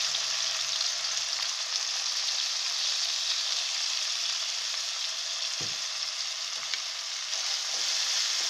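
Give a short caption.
Chopped tomatoes and onions sizzling in hot oil in a wok: a steady frying hiss with a few sharp taps and scrapes of the spatula against the pan.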